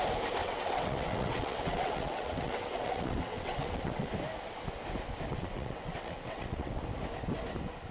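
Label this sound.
train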